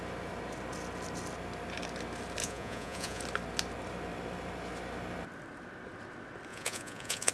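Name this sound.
knife cutting candy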